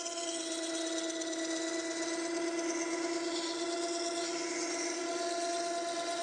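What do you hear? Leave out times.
Makita 9820 electric water-stone sharpener running with a steady whine while its 120-grit coarse wheel grinds a steel plane iron held in a jig, with a scraping hiss over the motor tone. The iron's bevel is being rough-ground back toward 25 degrees.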